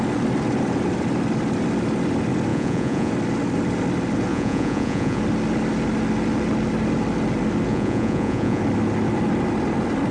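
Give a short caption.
Yak-52's nine-cylinder radial engine and propeller running steadily, with an even drone.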